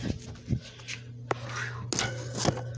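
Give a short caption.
Handling noise from a camera being gripped and moved close up: scattered knocks, scrapes and rustles.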